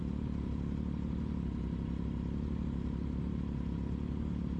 Sound effects > Other mechanisms, engines, machines
clip prätkä (7)
Motorcycle, Supersport, Ducati